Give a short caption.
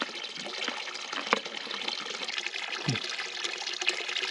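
Small stream running close by: a steady rush of flowing water.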